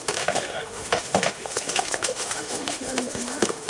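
Rattan swords striking shields and plate armour in quick, irregular blows during armoured combat, with spectators talking in the background.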